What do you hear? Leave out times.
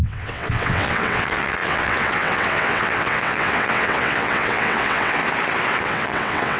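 Concert hall audience applauding.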